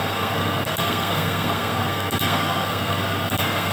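Three computer mouse clicks about a second and a half apart, each a quick double tick of button press and release, over faint hiss. A soft low thump comes just after the start.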